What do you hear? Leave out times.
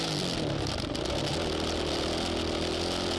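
Honda CRF450X single-cylinder four-stroke dirt bike engine under a rider's throttle, heard up close: the engine note rises and falls, dropping off briefly a few times as the throttle is shut.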